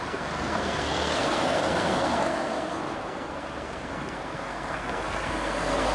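Street traffic passing: a steady noise of vehicles that swells about one and a half seconds in and again near the end, with a low rumble under the second swell.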